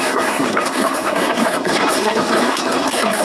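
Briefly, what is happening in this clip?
Hand tap turned in a tap wrench, cutting tapered threads into a drilled hole in galvanized steel pipe. It gives faint, irregular metallic scraping and small clicks as the tap bites and is worked back and forth.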